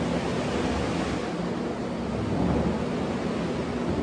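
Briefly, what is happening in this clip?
Kubota SVL95-2S compact track loader's diesel engine running under a steady rushing noise while the machine turns on its tracks and raises its loader arms.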